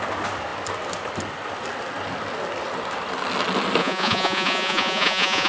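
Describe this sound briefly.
Hornby OO gauge model steam locomotive and coaches running on the layout's track.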